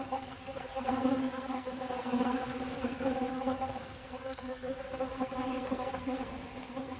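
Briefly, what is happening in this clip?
Honeybees buzzing as they fly around and forage for pollen in a dragon fruit flower: a faint, steady wing hum.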